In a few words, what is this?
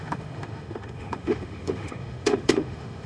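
cooking pots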